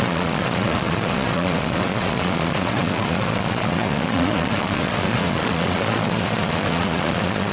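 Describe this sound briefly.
Waterfall cascading over rock into the fjord: a steady rush of falling water, with a steady low hum from the tour boat's engine underneath.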